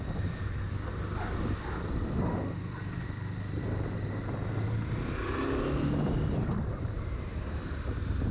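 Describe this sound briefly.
Honda CB500 motorcycle's parallel-twin engine running under way, heard from the saddle, its note rising and falling as the bike accelerates and slows in traffic.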